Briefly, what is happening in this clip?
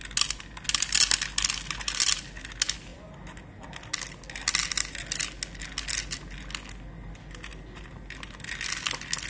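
Dry kibble rattling and clattering as an automatic pet feeder dispenses it into its bowl, in several bursts.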